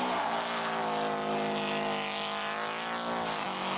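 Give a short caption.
A rally car's engine being driven hard through a slalom, revving up and dropping back over and over with the gear changes and lifts. Its tyres squeal as it slides on the loose surface.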